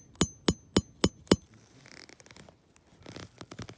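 A metal tent peg being struck into the ground: six quick ringing strikes about three a second. This is followed by scraping and rustling in dry grass as the peg is worked in.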